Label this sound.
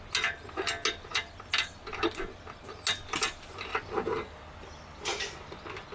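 drill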